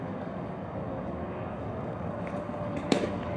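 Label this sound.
catcher's mitt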